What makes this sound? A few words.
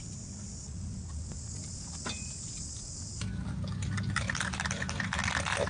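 spray can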